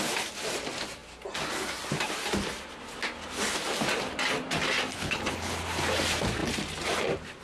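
Cardboard box scraping and rustling as a heavy aluminium T-slot base plate is hauled up out of it, with scattered knocks and clicks of the plate against the box; one sharper knock comes about six and a half seconds in.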